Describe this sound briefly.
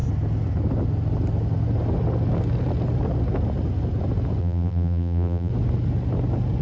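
Steady drone of a long stream of motorcycle engines passing, with wind buffeting the microphone.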